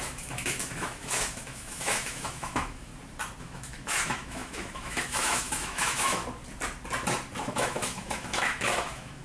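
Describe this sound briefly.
Hockey trading cards handled and flipped through by hand: a run of quick clicks and papery rustles.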